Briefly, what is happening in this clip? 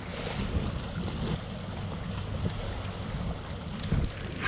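Wind buffeting the camera microphone in a steady low rumble.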